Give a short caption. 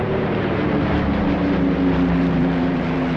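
Airplane flying overhead.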